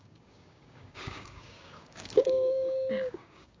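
A woman's breathy intake of breath, then a held, high 'ooh' for about a second: the patient's vocal reaction just after a bone-setting neck adjustment is finished.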